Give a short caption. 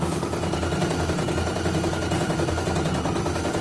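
CNY E900 computerized embroidery machine stitching a design: a rapid, steady clatter of the needle, with a motor whine that shifts a little in pitch as the hoop moves.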